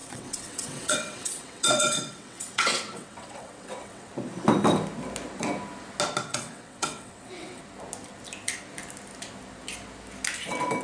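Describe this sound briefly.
Metal cutlery clinking and scraping against a glass mixing bowl as cooked spaghetti is chopped inside it: a rapid, uneven run of clicks, many with a brief ring from the glass.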